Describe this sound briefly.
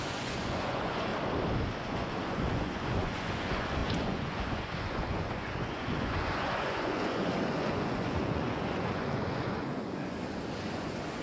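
Whitewater rapid rushing and splashing around a kayak as it runs through the waves.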